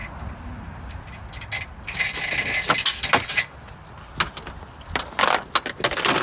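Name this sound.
chain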